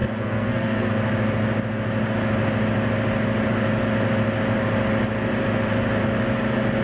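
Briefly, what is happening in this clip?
Single-engine light aircraft's piston engine and propeller running steadily in flight, heard inside the cabin as a constant drone with a few fixed tones.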